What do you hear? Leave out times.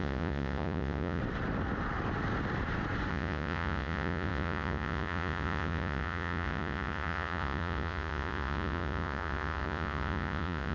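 Steady road and wind noise from an electric scooter riding on asphalt: the tyre rumbling on the road surface and wind buffeting the microphone at wheel height.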